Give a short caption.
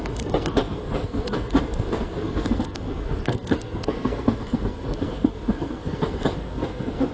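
Passenger train of the Guwahati–Silchar Express running along the line: a steady heavy rumble of the coach with frequent irregular clicks and knocks from the wheels over the rails.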